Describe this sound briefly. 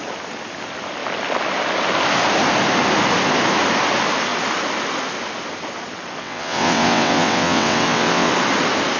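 Heavy surf of a stormy sea.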